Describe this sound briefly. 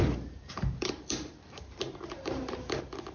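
A Forma motorcycle boot being handled on a workbench: scuffing and rubbing of hands on the boot, with irregular knocks and taps.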